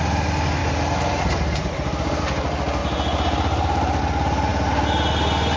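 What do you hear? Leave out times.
Motorcycle engine running steadily at low speed while the bike is ridden along a lane.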